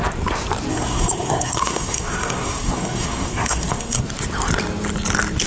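Close-miked chewing of a seafood and green onion pancake (haemul pajeon): soft wet mouth sounds broken by scattered sharp clicks, the loudest a little past the middle.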